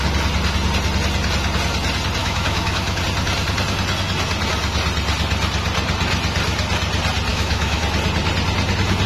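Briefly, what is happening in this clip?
Band sawmill running, a steady mechanical drone as a log is fed past the blade.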